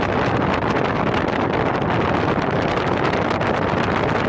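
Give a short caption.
Steady wind rushing over the microphone of an open-top Smart Roadster on the move, mixed with the car's driving noise.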